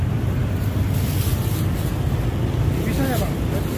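Steady low rumble of city street traffic, with a brief higher hiss about a second in.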